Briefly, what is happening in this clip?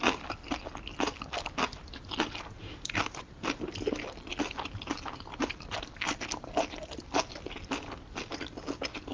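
Close-miked eating of Chapagetti black-bean noodles with spicy napa cabbage kimchi.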